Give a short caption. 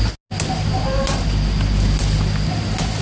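Chickens clucking faintly, over a steady low hum.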